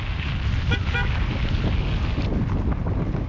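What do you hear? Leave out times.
Truck engine running steadily close by as a lorry piled high with hay drives along a gravel road.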